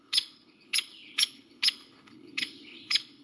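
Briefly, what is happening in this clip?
Hairy woodpecker calling.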